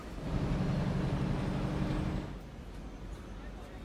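A bus engine humming steadily over road noise. It is loudest for the first couple of seconds, then eases to a quieter rumble.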